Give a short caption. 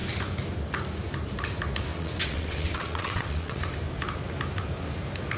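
Hands working a silicone cover on a TV remote: scattered small clicks and rubbing of rubber on plastic, over a steady low hum.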